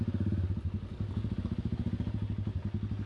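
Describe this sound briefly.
Motorcycle engine running as it is ridden slowly, heard from on the bike itself.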